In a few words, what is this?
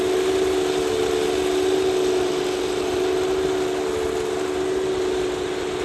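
RC tank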